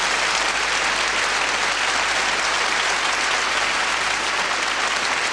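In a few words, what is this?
applause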